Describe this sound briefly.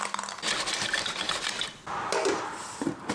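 Hands moving metal hand-plane parts in a shallow tin of vinegar, the liquid splashing.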